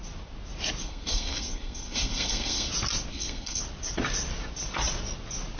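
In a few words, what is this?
handling noise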